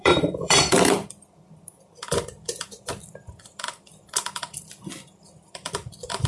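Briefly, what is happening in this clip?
A raw whole chicken handled on a wooden chopping block.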